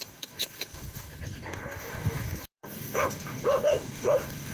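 A dog barking in the second half, about five short barks roughly half a second apart, with a thin steady high-pitched hum behind them.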